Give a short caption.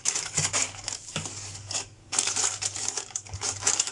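Parchment baking paper crinkling and rustling in irregular crackles as hands press and crimp pastry dough in a paper-lined pan, over a low steady hum.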